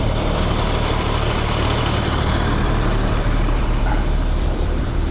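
A vehicle driving along, with a steady low engine drone under a rush of wind and road noise.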